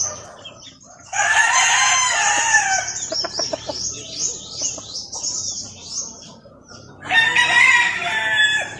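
Gamecock roosters crowing twice, once about a second in and again near the end, each crow about a second and a half long. Between the crows comes a run of high, quick falling chirps.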